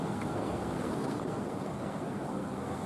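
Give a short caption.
Sea swell washing and surging steadily, with wind buffeting the microphone.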